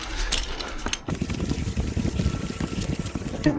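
Irregular rustling and crackling from a tree climber ascending on a rope: climbing gear, rope and fir branches brushing and knocking close to a helmet-mounted microphone, with a brief dropout a little over a second in.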